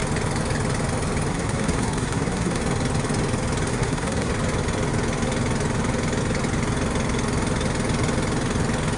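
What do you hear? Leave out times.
A boat's engine running steadily at idle, an even, unchanging drone.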